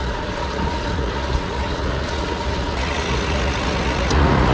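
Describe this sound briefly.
Street traffic: motor vehicles driving past.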